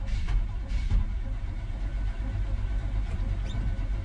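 Starter cranking a 1977 Chevrolet C10's small-block V8, turning it over steadily without it catching; the crew suspects the engine is a little flooded.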